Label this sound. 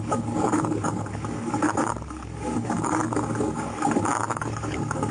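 wind and water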